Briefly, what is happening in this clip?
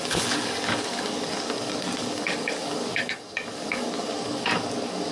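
Egg omelette sizzling in a frying pan with a steady hiss. A spatula clinks and scrapes against the pans as diced vegetables are added.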